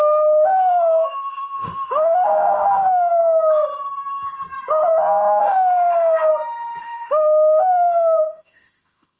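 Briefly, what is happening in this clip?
Jack Russell terrier howling along to a parrot clip played on a phone.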